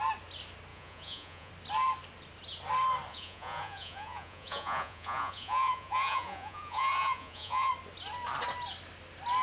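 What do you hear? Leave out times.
Birds calling.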